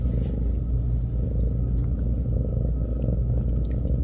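Bengal cat purring steadily, a low continuous purr.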